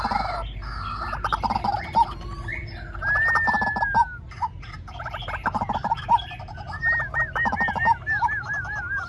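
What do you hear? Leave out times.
White-breasted waterhen calling: fast runs of short, repeated arching notes.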